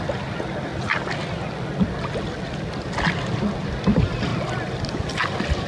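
Oars of a hand-rowed boat working in a slow, even rhythm. Each stroke is a short, sharp sound, coming about every two seconds, three times.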